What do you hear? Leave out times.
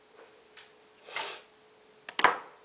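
Handling noise from putting together a homemade remote-controlled car.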